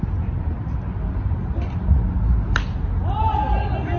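A pitched baseball meeting something with one sharp crack about three quarters of the way through, over a steady low background rumble. Right after it a man's raised voice calls out.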